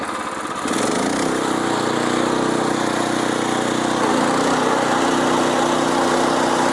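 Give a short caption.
Small gasoline engine of a walk-behind reaper-windrower running under load as it cuts and windrows tall mombaça grass.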